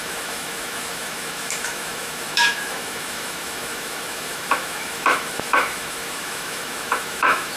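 A paintbrush clicking and tapping against a plastic watercolour palette as paint is mixed: about eight light, sharp clinks, scattered and mostly in the second half, the loudest near the end.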